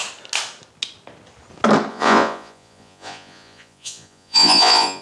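Metal tools being handled, a series of knocks and clatters, ending about four and a half seconds in with a metal tool clanking down and ringing briefly.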